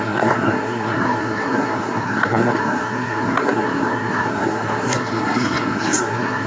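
A few sharp computer-mouse clicks, about half a second, two and three seconds in, over a steady machine hum made of several even tones, with two soft hissy ticks near the end.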